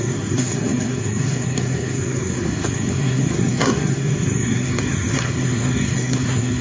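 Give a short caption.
1967 Ford Galaxie 500's engine idling steadily. A few sharp clicks.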